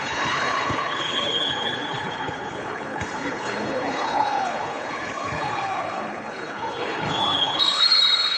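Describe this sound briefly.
Indoor volleyball match: the crowd chatters and shouts, echoing in a large sports hall, under the sharp hits of the ball and squeaks and thuds of play. Several short, shrill whistle blasts come through at intervals.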